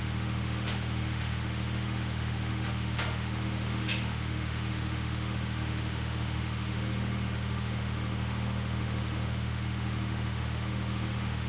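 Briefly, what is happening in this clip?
Ventrac 4500Z compact tractor's engine running steadily at a constant speed.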